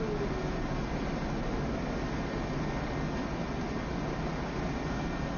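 Interior noise of a Tezeller TezAuto LF1200 city bus running: a steady engine and road noise, with a faint whine that fades out about half a second in.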